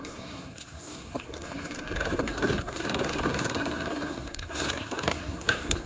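Dirt bike's single-cylinder engine running at low revs while riding down a rough trail, getting louder about two seconds in, with a few short knocks from the bike over ruts and roots.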